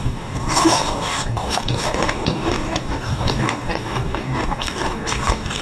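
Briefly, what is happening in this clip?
Close-up biting and chewing of a watermelon-shaped jelly dessert.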